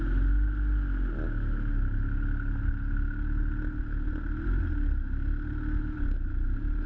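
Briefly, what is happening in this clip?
Triumph 750 parallel-twin motorcycle engine running at low speed, recorded close up from the handlebars, its pitch rising and falling slightly with the throttle.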